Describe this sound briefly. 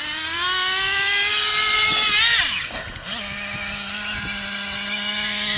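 Traxxas Revo 3.3 RC monster truck's two-stroke nitro engine running at high revs, a high whine that climbs, holds, eases off and climbs again.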